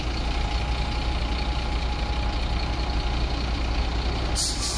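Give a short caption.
Wheel loader's diesel engine running steadily at a concrete batching plant.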